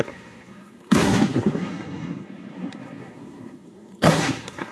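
Consumer artillery shells (5-inch Nishiki Blast) being fired: a shell bursts about a second in with a loud boom that rolls off slowly. A little after four seconds the next shell thumps out of its mortar tube, followed by a few small cracks.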